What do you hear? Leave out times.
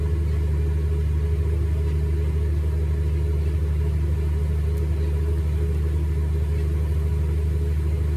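John Deere S670 combine running steadily under load, heard from inside the cab as a constant low drone while it unloads grain into a cart alongside.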